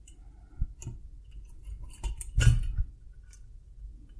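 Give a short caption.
Metal fittings and tools clinking and knocking against a chrome beer tower and a granite countertop while the tower is assembled. Scattered small clinks.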